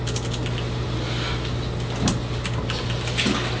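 Typing on a computer keyboard: scattered light keystrokes in small clusters, over a steady low hum.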